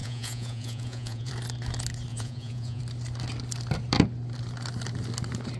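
Thin plastic toy bag crinkling as it is handled and cut open with scissors, with one louder sharp snap about three and a half seconds in. A steady low hum runs underneath.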